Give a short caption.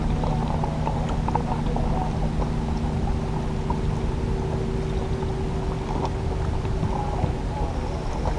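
Water lapping and gurgling against a fibreglass bass boat's hull.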